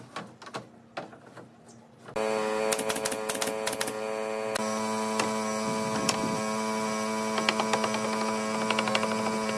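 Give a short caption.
Pneumatic nail gun and hand work on pallet-wood boards: bursts of rapid sharp clicks and knocks.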